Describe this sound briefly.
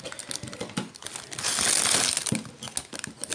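Clear plastic bag crinkling as it is handled, louder in two bursts.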